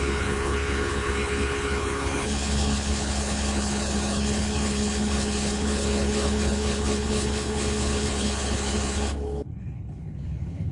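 A small electric motor, like a shop power tool, running at a steady speed with an even buzz. It stops abruptly about nine and a half seconds in, and a quieter low rumble follows.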